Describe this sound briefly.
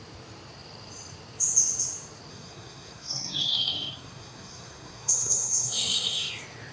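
Steady high-pitched insect chirring.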